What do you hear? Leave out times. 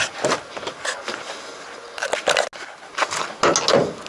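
Footsteps and scuffing as someone walks down wooden steps and across a gravel yard.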